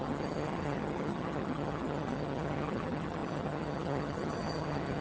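Sea surf breaking on a beach: a steady, even rush of waves with no single crash standing out.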